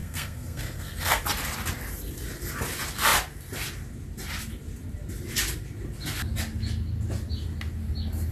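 Scattered light knocks and clicks of handling, then a gas brazing torch flame burning with a low steady rumble that builds from about six seconds in, heating the freezer's knife-pierced tubing to drive off any oil or water before brazing.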